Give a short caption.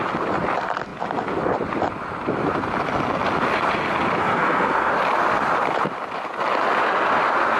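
Wind rushing over the camera microphone and skis hissing and scraping on packed snow during a downhill run.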